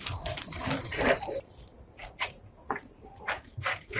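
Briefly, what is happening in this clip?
Dry brushwood crackling as it burns in a brick tandir oven, a dense crackle full of small snaps.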